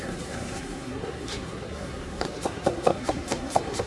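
Chef's knife chopping fresh parsley on a wooden cutting board: quick, even knocks about four a second, starting about halfway through. Before that, soft rustling as the parsley leaves are gathered into a pile.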